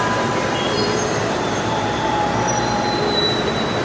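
JR East E233 series electric train pulling out from the platform: a steady running rumble with faint, short whining tones from the drive.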